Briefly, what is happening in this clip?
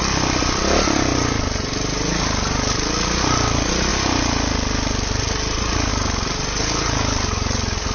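Trial motorcycle engine running at low revs.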